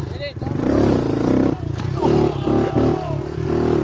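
An engine running steadily, with indistinct voices over it.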